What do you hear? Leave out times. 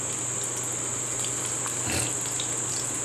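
Corn kebabs deep-frying in hot oil in a kadai: steady sizzling and bubbling with scattered small crackles.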